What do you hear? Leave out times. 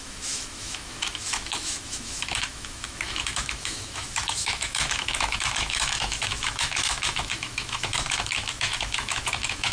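Typing on a computer keyboard: a steady run of quick key clicks with a couple of brief pauses.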